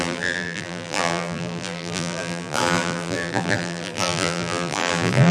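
Badminton rally: a racket hitting a feathered shuttlecock back and forth, a sharp crack every second or two, about six strikes in all, with a couple of short, faint shoe squeaks on the court floor.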